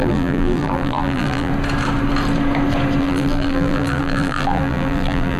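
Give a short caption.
Two corgis making small sounds on a tile floor: scattered soft clicks and wet smacking from eating at a stainless-steel bowl, over a steady low hum.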